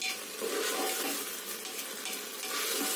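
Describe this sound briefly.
A wooden spatula stirs and scrapes rice and whole moong dal around an aluminium pressure cooker, with short scraping knocks throughout. The grains sizzle as they roast in ghee.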